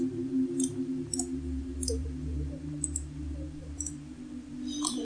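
Computer mouse clicking, about seven or eight separate clicks roughly a second apart, over a steady low electrical hum.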